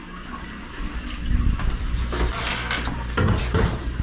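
Dishes and kitchenware being handled: a few separate clinks and knocks, the sharpest a little past three seconds in.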